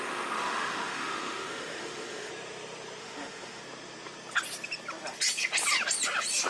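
Long-tailed macaques screaming in a fight: from about five seconds in, a rapid run of shrill, high-pitched shrieks, with a few sharp clicks just before. Earlier a steady background noise swells and fades.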